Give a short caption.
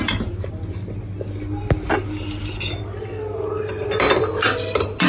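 Kitchen knife cutting a baked brownie in a glass baking dish, the blade repeatedly clicking and scraping against the glass bottom in quick runs of strokes.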